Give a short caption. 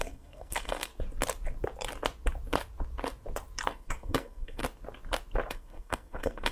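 Close-miked crunching and chewing of ice.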